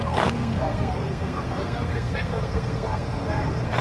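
Background chatter of people talking, not close to the microphone, over a steady low rumble. A short rustle or scrape comes about half a second in.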